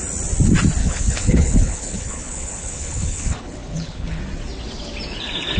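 Low rumble of wind and handling noise on a phone microphone, with a few soft knocks in the first couple of seconds. A faint steady high hiss stops about three and a half seconds in, leaving quiet outdoor ambience.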